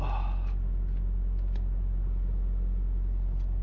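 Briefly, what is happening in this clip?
Hand squeegee scraping slush and ice off a truck's windshield.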